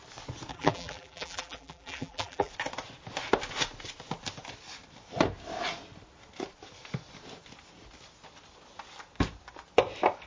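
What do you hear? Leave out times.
Household items being handled and put away: a stiff folder or board slid into a storage box and a spiral notebook set on a shelf. Scattered knocks and taps with rustling of paper and card.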